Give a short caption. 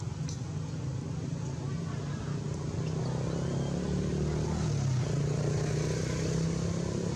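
Steady low engine-like hum, with people's voices faintly mixed in.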